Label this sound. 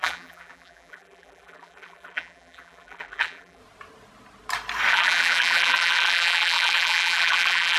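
toy train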